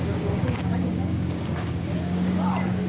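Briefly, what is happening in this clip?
A vehicle engine idling: a steady low drone of constant pitch.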